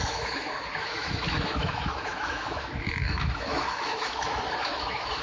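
Water trickling and sloshing at the surface, with a few low thuds about one and a half and three seconds in.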